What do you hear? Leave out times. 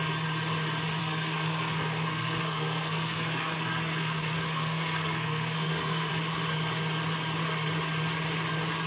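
Electric mixer motor running at a steady speed, whipping a batch of shea butter lotion in the bowl.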